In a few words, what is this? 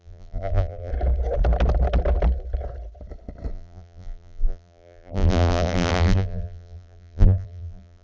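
underwater water noise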